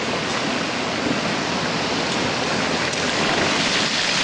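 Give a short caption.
Hurricane-force wind with driving rain.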